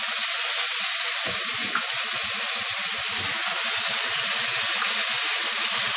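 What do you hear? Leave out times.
Marinated chicken pieces sizzling in hot oil in a frying pan, loudest as they go in and slowly dying down.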